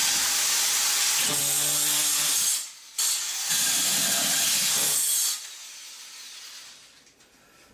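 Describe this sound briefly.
Corded drill driving a hole saw through a drywall ceiling, cutting a recessed-light opening. It runs in two loud bursts.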